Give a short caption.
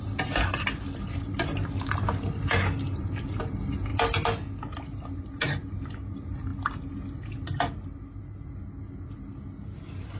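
Water poured into a steel cooking pot of stew, with a metal ladle clinking and knocking against the pot.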